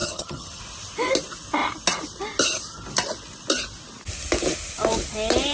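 Metal spatula stirring and scraping frog meat frying in oil in a metal wok, clinking against the pan about twice a second. The oil sizzles louder from about four seconds in.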